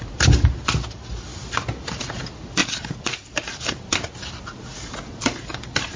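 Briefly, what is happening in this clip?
A deck of large oracle cards being shuffled overhand by hand.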